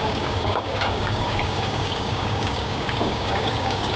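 Soba kitchen noise: a steady rush of running water with scattered light clinks, and one sharp knock under a second in.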